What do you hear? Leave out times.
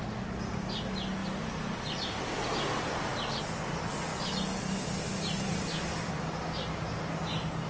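Motor yacht's engines running at a steady low hum.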